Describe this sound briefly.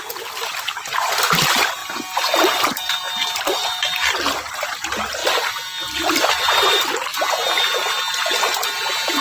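Water splashing and trickling around someone wading through a shallow, fast-flowing stream, coming and going unevenly.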